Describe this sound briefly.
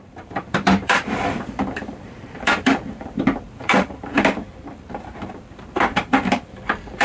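Plastic pry tool working along the seam of an Xbox One console's plastic case: irregular sharp clicks and snaps as the case's clips are forced apart.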